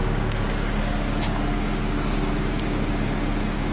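Car engine idling steadily, a low even rumble.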